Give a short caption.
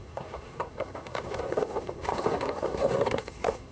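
Gloved hands handling a Louis Vuitton Mini Pochette, a small leather pouch with a gold-tone chain strap: faint scattered light clicks.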